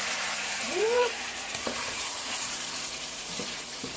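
Chicken pieces sizzling as they fry in their own juices in a pot, stirred with a wooden spatula. A short rising-then-falling note sounds about a second in.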